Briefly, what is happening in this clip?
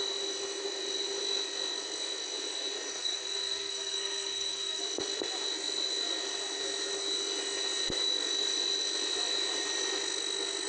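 PVC wood-plastic composite board extrusion line running.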